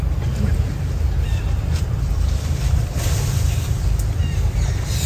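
Outdoor ambience: a steady low rumble with a few faint, short high-pitched animal calls, more of them near the end.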